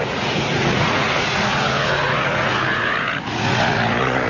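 Motocross dirt bike engines revving hard as the bikes ride past, their pitch rising and falling; about three seconds in, another bike's engine climbs in pitch as it accelerates.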